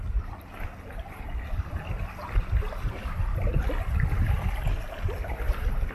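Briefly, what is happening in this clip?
Water of a shallow stream trickling and burbling steadily, with a low rumble underneath.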